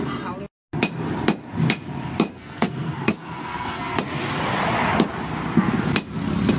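Hand hammer striking red-hot axe steel held in tongs on a steel post anvil: about nine sharp blows, around two a second at first, then spacing out.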